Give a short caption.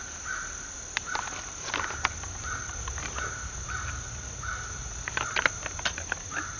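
Outdoor woodland ambience: a steady high-pitched insect drone throughout.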